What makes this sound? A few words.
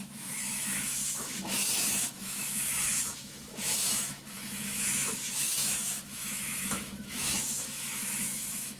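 breathing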